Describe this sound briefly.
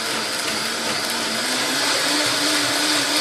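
Vitamix blender running, blending chunks of peeled grapefruit with a little water. The motor tone is steady.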